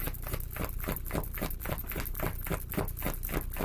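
A deck of tarot cards being shuffled by hand: a quick, even run of soft card slaps, about six a second.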